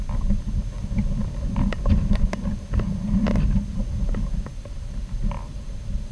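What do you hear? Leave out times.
Low rumbling and buffeting on the microphone of a balloon-borne camera payload in flight.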